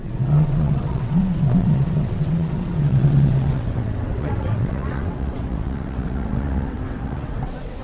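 Road traffic close by: motor vehicle engines running with a deep, steady hum that comes in just after the start, loudest in the first half and easing off later, with voices in the background.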